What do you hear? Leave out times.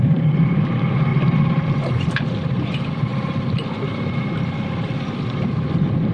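Outboard motor running steadily while the boat trolls, with wind buffeting the microphone.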